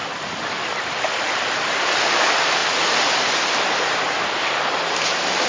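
Steady wash of sea waves breaking on a beach, an even hiss of surf.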